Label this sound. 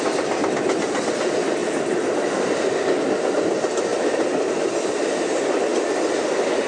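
train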